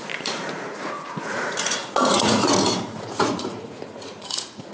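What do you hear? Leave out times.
Metal spray paint cans clinking and knocking against each other as they are handled.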